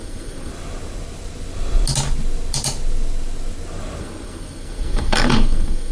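A few sharp computer mouse clicks, one pair about two seconds in and another just under three seconds in, over a low hum, then a short, softer noise about five and a half seconds in.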